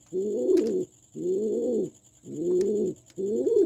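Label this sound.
pigeon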